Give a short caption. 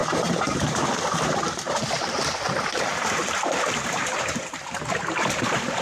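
Water splashing and sloshing in many short, irregular splashes as live fish thrash in a crowded net held in shallow river water and are lifted out by hand.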